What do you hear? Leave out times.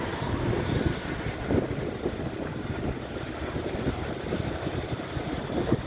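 Truck and vehicle engines running nearby.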